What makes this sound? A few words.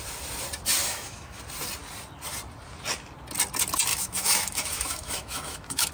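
scraping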